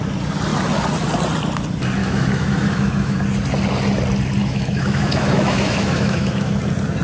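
An engine running steadily with a low hum, under a constant rush of wind and water noise.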